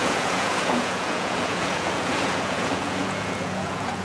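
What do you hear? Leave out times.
Choppy water washing and wind buffeting the microphone.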